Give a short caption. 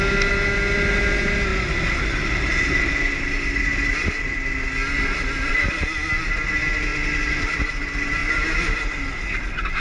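Rotax 125 cc two-stroke kart engine heard onboard on a lap, over heavy wind and vibration rumble.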